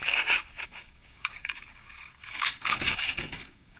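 A handheld craft punch cutting a circle from card: rustling of the card as it is fed in, then a sharp snap of the punch going through about two and a half seconds in, followed by a few lighter clicks.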